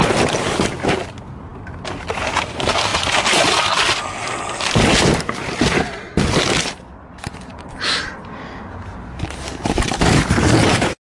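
Paper flyers and cardboard rustling and crumpling right at the microphone in irregular bursts, then cutting off suddenly near the end.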